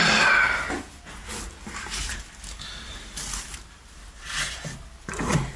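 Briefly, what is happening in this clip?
Cloth rag wiping grease off a drill press's spindle housing: faint rustling and rubbing.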